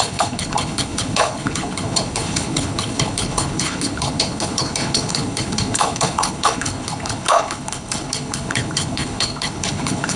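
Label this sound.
egg beating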